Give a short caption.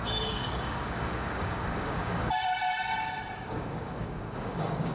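WAG9 electric locomotive sounding its horn as it runs through the station.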